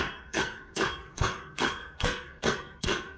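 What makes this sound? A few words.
hammer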